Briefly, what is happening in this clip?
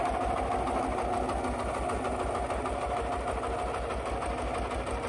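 Kubota RT140 walk-behind tractor's single-cylinder diesel engine running steadily under load as it pulls a plow through dry soil, with an even pulsing beat.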